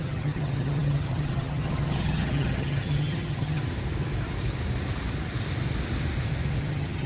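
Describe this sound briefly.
Street traffic on a wet road.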